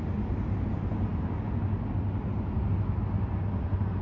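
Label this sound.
diesel locomotive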